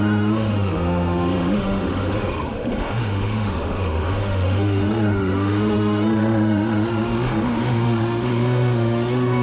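Small two-stroke moped engine running hard at high revs under racing load. The revs ease off briefly about two and a half seconds in, pull back up, then drop again near the end.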